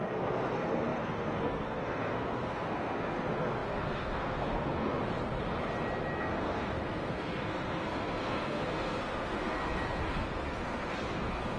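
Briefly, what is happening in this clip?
Boeing 767-300's twin jet engines at takeoff power as the airliner climbs away: a steady, dense jet roar.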